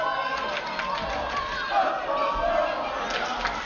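Small crowd of wrestling fans in a function room, several voices chattering and calling out at once, with a few sharp knocks about two seconds in and near the end.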